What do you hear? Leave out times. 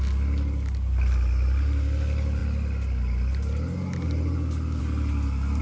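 Engine of a Nissan-based rock-crawling rig running at low revs under load as it crawls a rocky trail, its pitch rising and falling with the throttle, with occasional clicks and knocks.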